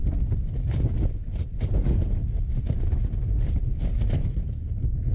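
Strong gusting wind buffeting a tent, heard from inside: a heavy rumble with the fabric flapping and snapping over and over.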